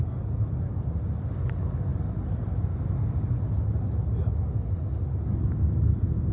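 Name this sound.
vehicle interior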